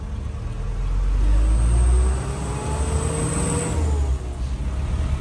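Isuzu Elf NKR light truck's diesel engine heard from inside the cab, a steady low rumble that rises in pitch as the truck accelerates over a couple of seconds, with a faint high whine, then eases off.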